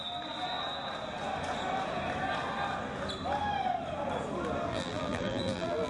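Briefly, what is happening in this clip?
Volleyball match in a large echoing gym: the ball is struck in sharp hits during a rally, over continuous shouting and calling from players and spectators.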